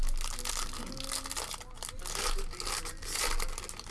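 A foil Topps Pro Debut trading-card pack being torn open, its wrapper crinkling and crackling in irregular bursts. The loudest bursts come near the start and again about three and a half seconds in.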